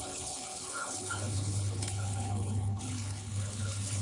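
Desi ghee sizzling on a hot iron tawa as a paratha fries, the pan running a little too hot. There is a steady low hum underneath, and a metal utensil clicks sharply against the pan twice, about two and three seconds in.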